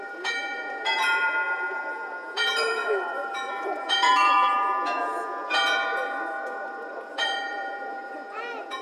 Olomouc, Czech Republic - (-131) Olomuc Astronomical Clock
Olomuc Astronomical Clock at noon recorded with Zoom H2n
sound posted by Katarzyna Trzeciak
September 2016